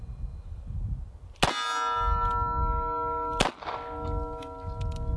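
Two shots from a Ruger LCR X revolver, about two seconds apart. Each shot is followed by the long, many-toned ringing of a steel target being hit.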